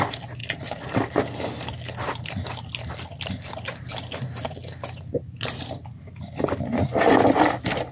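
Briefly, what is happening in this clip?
A dog eating chicken, cabbage, spinach and rice from a plastic bowl.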